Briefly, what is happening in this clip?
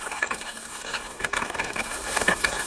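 Redcat Gen7 RC crawler's electric motor and drivetrain whining, the pitch rising and falling with the throttle, over a dense run of clicks and knocks as it crawls over the rocky trail.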